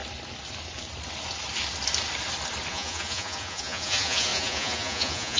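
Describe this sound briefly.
Potato patties (aloo tikki) sizzling in hot oil in a frying pan, with scattered crackles and pops. The sizzle grows slightly louder as more patties are laid in.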